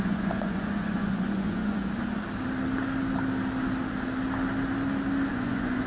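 Steady low background hum of a motor or fan, with a second, slightly higher tone joining about two seconds in and fading near the end. A couple of faint clicks sound shortly after the start.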